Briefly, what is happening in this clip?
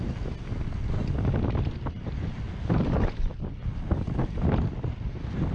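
Wind buffeting a chest-mounted action camera's microphone over the rumble of a Trek Slash mountain bike's tyres rolling fast on a dirt trail. Frequent short knocks and rattles come through as the bike runs over bumps and roots.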